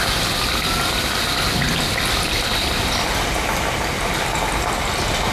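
Hot oil in a kadhai sizzling steadily around a bajra-sesame tikki as it deep-fries, with a few faint pops.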